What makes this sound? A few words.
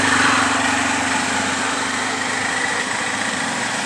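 vehicle engine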